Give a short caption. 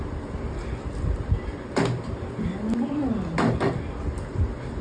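A part-filled plastic drink bottle flipped and landing on a tabletop.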